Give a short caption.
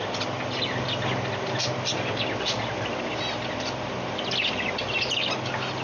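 A flock of budgerigars chirping and chattering.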